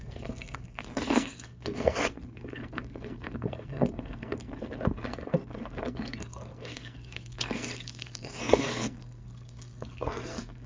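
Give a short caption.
Close-miked eating sounds: a person takes big bites of sauce-coated roast chicken and chews it, with crunching, sticky wet mouth sounds and a few louder bites.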